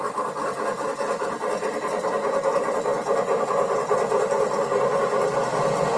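Garden-scale model train running along its track, a steady mechanical running sound of motor and wheels that grows a little louder toward the end.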